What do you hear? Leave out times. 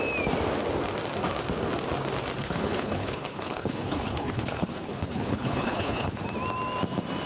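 Fireworks display: a dense run of bangs and crackles from bursting aerial shells and ground effects over a continuous crackling hiss.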